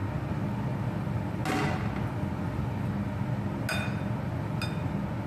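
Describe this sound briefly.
A metal spoon clinking and scraping against a glass bowl and a pot as sauce and vegetables are spooned out. A dozen or so sharp clinks come at uneven intervals.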